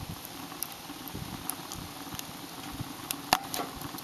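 Wood fire burning in a stove's fire chamber: a steady hiss with scattered sharp crackles and pops, the loudest crack about three and a half seconds in.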